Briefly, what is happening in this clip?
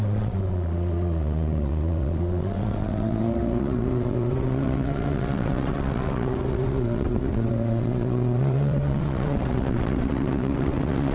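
Side-by-side UTV engine running under throttle.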